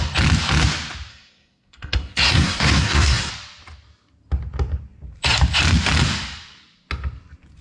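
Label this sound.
impact driver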